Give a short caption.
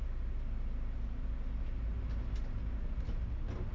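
City bus driving on a snowy road: a steady low engine drone with road rumble, the engine note shifting in pitch now and then, and scattered short rattles and clicks.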